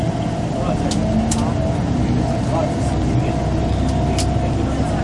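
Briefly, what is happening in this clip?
Engine and road noise heard from inside a moving tour bus.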